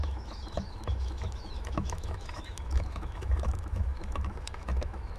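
Eurasian siskins feeding at a wooden bird table: irregular light clicks and taps of beaks and feet on wood and seed, with a few faint high chirps, over a steady low rumble.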